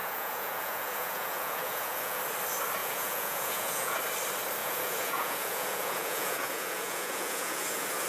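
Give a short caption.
Electric commuter train running past on curved track: a steady, loud rolling noise of wheels on rails.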